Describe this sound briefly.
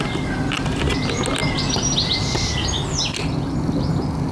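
Garden songbirds chirping and singing, several at once.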